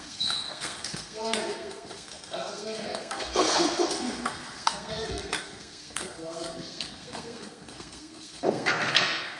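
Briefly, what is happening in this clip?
A table tennis ball clicking repeatedly off rubber paddles and the table during serve-and-return practice, with people's voices mixed in.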